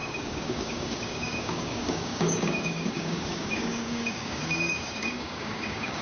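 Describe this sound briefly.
Automatic rotary oil filling and capping machine running, with plastic jerry cans moving through it on a conveyor: a steady mechanical clatter with scattered clinks and a high-pitched squeal that comes and goes.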